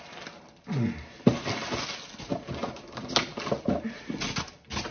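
Thin plastic mailer bag being torn and crinkled open by hand, a dense rustling with many small crackles and clicks as the packaging is pulled apart.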